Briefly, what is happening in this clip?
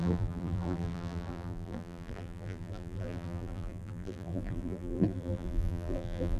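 Outboard motor of a small fishing boat running slowly close by, a steady low hum, under wind rumble on the microphone with a few light knocks.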